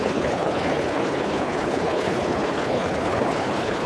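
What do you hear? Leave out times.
Steady rush of river water flowing in a shallow stream, an even noise that does not change.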